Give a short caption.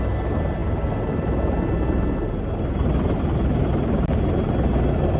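Turbine helicopter heard from inside its cabin as it taxis: a steady engine and rotor drone with high whining tones on top.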